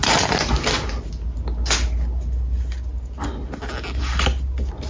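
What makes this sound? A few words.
card wrapper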